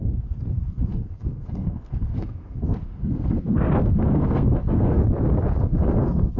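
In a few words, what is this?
horse hooves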